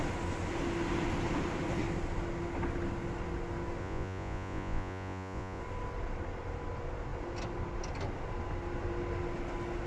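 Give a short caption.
Tobu 9000 series electric train running, heard from inside the car.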